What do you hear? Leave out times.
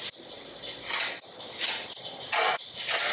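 A scribe scraping a few short strokes on a steel bar.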